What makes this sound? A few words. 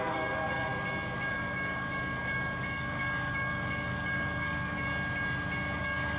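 train horn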